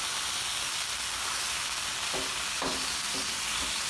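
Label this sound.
frying meat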